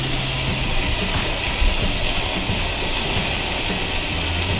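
A seared steak sizzling on the hot grill grate of a Ninja Foodi Grill at the end of cooking on high, a steady hiss.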